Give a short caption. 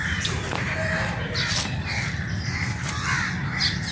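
Crows cawing again and again, with smaller birds chirping among them, over a steady low rumble.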